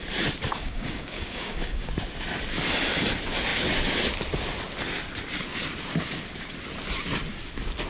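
Nylon sleeping bag rustling as it is pulled from its stuff sack, shaken out and spread over a foam sleeping mat, with a louder swish of fabric about three seconds in and a sharp little knock a few seconds later.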